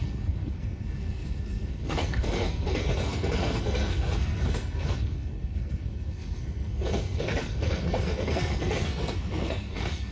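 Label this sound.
freight train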